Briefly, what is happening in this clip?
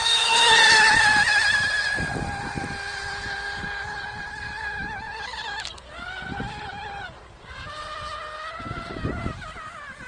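Radio-controlled F1 racing boat's engine running at speed, a high-pitched note that rises and falls as the boat laps the course.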